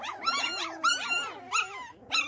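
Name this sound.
puppy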